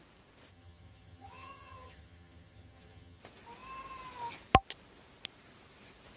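A cat meows twice, two short calls that rise and fall in pitch, about two seconds apart. A sharp click follows the second meow, the loudest sound here, with a couple of fainter ticks after it.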